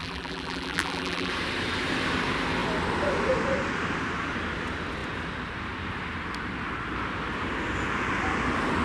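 Distant engine noise, a steady rush that swells over a few seconds, eases and swells again near the end. A brief loud pitched cry sounds at the very start.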